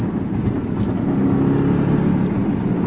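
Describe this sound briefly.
2019 Jeep Grand Cherokee SRT's 6.4-litre HEMI V8 exhaust heard from inside the cabin while driving, with valved mufflers on the rear resonators and the mid mufflers cut. The engine note rises and drops several times.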